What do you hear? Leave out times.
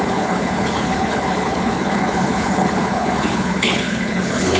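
Commercial gas wok burner and kitchen extraction hood running with a steady loud low rumble, with occasional short clanks of metal on metal.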